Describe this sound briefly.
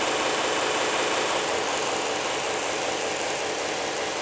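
A 2x72 belt grinder running while the steel blade of a chef's knife is ground lengthwise against the abrasive belt on the platen, a steady rubbing hiss.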